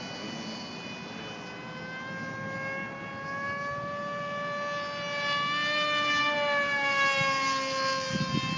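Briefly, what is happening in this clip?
Electric motor and 6x5 propeller of a Tuffwing 32 RC flying wing (2826-6 2200kv brushless motor) whining in flight.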